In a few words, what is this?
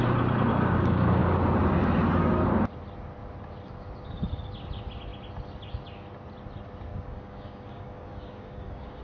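vehicle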